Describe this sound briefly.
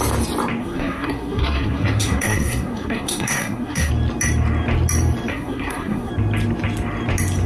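Metal fork clinking and scraping against a plate in scattered light clicks, with quiet chewing between them.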